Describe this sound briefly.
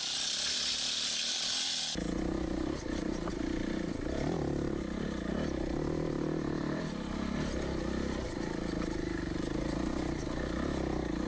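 Off-road motorcycle riding a dirt trail.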